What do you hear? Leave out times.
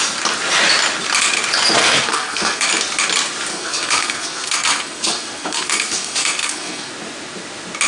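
Marbles rolling down a plastic marble run, clicking and clattering through the tracks and spiral rings. Many quick clicks.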